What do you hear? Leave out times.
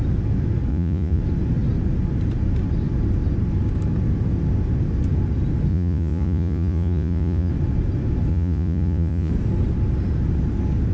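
Steady low rumble of engine and airflow noise inside the cabin of a Boeing 787-10 descending on final approach, with a faint steady hum above it.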